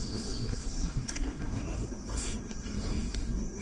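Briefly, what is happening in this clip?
Summer insects buzzing in a steady high drone, with a few short bird chirps and scattered sharp clicks and knocks over a low steady hum.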